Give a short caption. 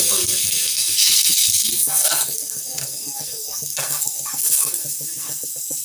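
Wheat-flour snacks sizzling in a little oil on a flat griddle while a metal spatula scrapes and taps the griddle surface, turning them over.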